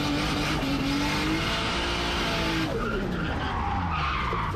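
Drift car's engine held at high revs while the tyres skid through a slide; about three seconds in the revs fall away as the car spins out.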